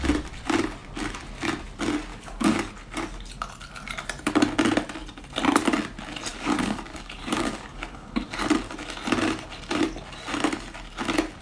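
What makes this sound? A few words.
ice chewing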